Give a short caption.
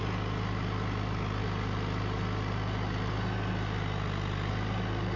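John Deere 450C crawler dozer's diesel engine running steadily at about 1700 rpm while its transmission clutch pressure is being tested.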